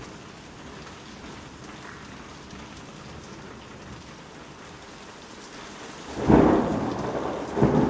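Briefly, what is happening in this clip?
Heavy rain falling steadily, with thunder.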